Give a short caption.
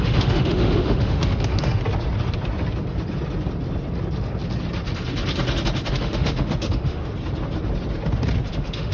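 Automatic car wash heard from inside the car's cabin: red cloth brushes slap and scrub against the windshield and body while water sprays, a steady loud low noise.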